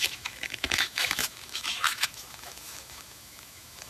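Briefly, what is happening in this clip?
Glossy pages of an album photobook being turned and handled: a series of short paper rustles and flaps spread out.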